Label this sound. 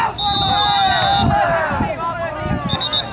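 whistle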